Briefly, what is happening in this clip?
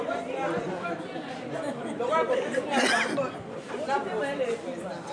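Speech only: people talking and chattering.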